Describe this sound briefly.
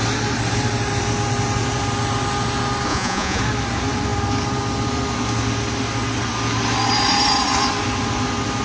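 Concrete mixer pump machine running steadily, a constant mechanical drone with a whine.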